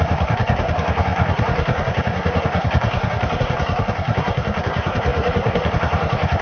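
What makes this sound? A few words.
tractor engine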